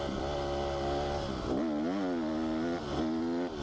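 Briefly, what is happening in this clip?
Honda CRF150R dirt bike's single-cylinder four-stroke engine running hard while riding, its revs repeatedly dropping and climbing again as the rider shifts and works the throttle.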